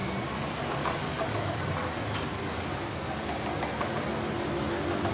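Steady low machine hum, with a short sharp knock just before the end.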